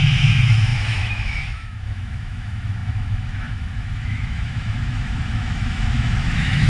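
Wind rushing over the camera microphone on a paraglider in a steep spiral dive, a rumbling noise that drops about one and a half seconds in and builds again near the end.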